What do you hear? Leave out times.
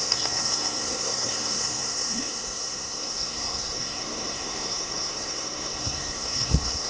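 Insects buzzing in a steady high-pitched drone that does not let up.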